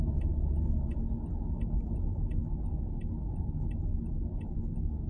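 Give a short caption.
Steady low rumble of a moving car.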